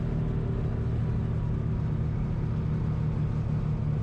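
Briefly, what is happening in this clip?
Side-by-side UTV engine running steadily while driving, a continuous low drone that rises and falls slightly in pitch.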